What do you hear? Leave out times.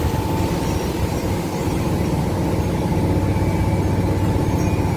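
Two front-loading washing machines, an AEG Öko-Lavamat and a Whirlpool FSCR70420, spinning together: a steady motor and drum hum with a whine that rises in pitch as spin speed builds.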